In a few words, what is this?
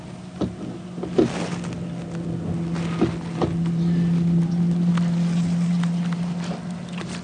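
trolling motor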